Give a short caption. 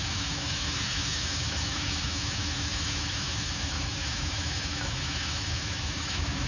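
Shrimp, okra and cherry tomatoes sizzling in oil in a nonstick frying pan as they are stirred with a silicone spatula. The steady hiss of frying is broken by a few light clicks and knocks of the spatula against the pan.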